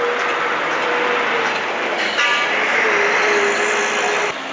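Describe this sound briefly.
Street traffic noise: vehicle engines running and passing.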